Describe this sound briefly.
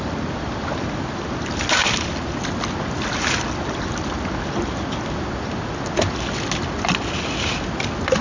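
Shallow river water running steadily around a wader.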